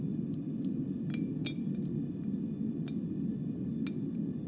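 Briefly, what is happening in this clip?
A small metal-melting furnace's burner running with a steady roar, while a scattering of light metallic clinks sounds as pieces are set on a metal ingot mold.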